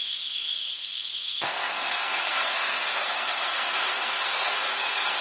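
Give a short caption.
Propane torch on a one-pound cylinder hissing steadily.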